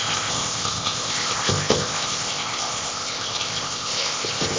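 Pull-down kitchen faucet spraying a steady stream of water over soaked sea moss in a colander and into a stainless steel sink, with a light knock about two seconds in.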